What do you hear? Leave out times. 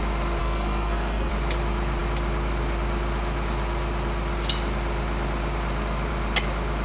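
Steady engine idling hum throughout.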